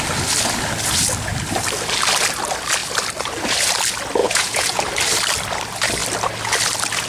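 Footsteps wading and walking through shallow water and wet grass: a splashing, rustling swish with each stride, repeating about once or twice a second.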